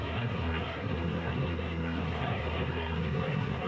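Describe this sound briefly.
Hyundai Robex 300LC excavator's diesel engine running steadily while the boom and bucket load gravel. A higher whine comes and goes in stretches over the engine sound as the arm is worked.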